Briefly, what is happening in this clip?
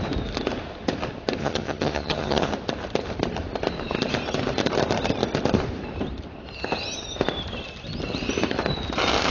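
Fireworks going off in a dense, continuous run of bangs and crackling.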